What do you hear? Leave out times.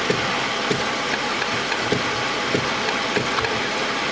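LAV III armoured vehicle's diesel engine running steadily, heard from inside the hull.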